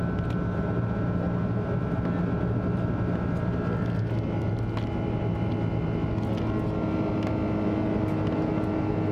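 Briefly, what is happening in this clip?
Steady cabin roar of an Airbus A330-300 on approach, heard from a window seat beside the wing: engine and airflow noise.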